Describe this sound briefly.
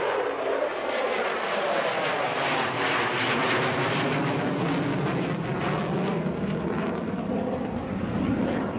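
F-16 fighter jets climbing out after takeoff and passing overhead one after another: a loud, continuous jet roar whose hiss swells and sweeps in pitch as each aircraft goes by.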